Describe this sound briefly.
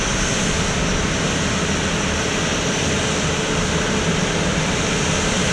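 Airbus A350-900 jet airliner running at idle.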